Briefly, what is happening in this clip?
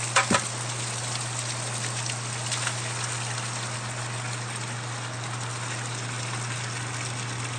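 Water from a pump's discharge hose running into a plastic bucket over a steady low hum from the pump, as the pump's flow rate is measured.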